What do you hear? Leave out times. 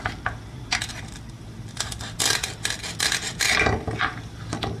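Toy play-food being handled: hard plastic toy fruit halves and a wooden toy knife clicking, tapping and scraping against each other and a wooden cutting board in scattered light knocks.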